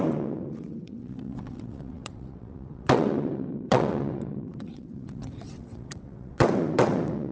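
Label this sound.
gunshot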